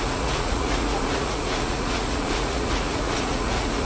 Kastrycnetskaya, Minsk, Belarus - Printing house
7 August